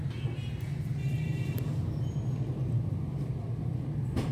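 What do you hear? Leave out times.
Busy street ambience.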